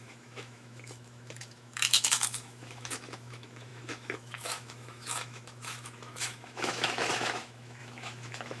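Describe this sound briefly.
Mouth chewing crunchy kettle-cooked potato chips: a run of crisp crunches.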